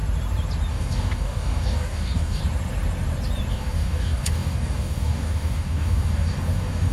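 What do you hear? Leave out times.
Outdoor field ambience.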